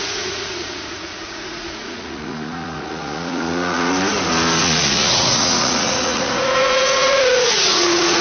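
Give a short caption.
A string of sport motorcycles passing at racing speed, their engines revving high. The pitch of each rises, steps and falls as it goes by, and the bikes overlap.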